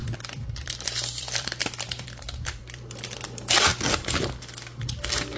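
Magic: The Gathering collector booster pack's foil wrapper crinkling as it is handled and torn open, with a louder rip just before four seconds in.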